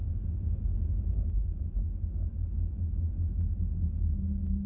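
Steady low rumble of a car's engine and tyres heard from inside the cabin while driving, with a steady hum joining about four seconds in.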